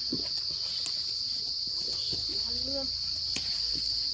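Insects trilling in a steady, high-pitched chorus, with a few sharp clicks over it.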